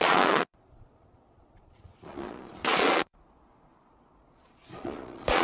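Hard-thrown baseball hissing in and smacking into a leather catcher's mitt, three times about two and a half seconds apart. Each pitch is a short rising whoosh, then a very loud crack that echoes briefly and cuts off sharply.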